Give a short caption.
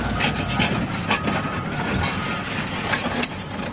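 Heavy earthmoving machinery working a rockfall: a Cat excavator clanking and rocks knocking over a low engine rumble.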